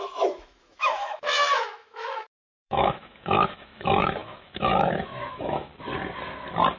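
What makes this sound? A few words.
chicken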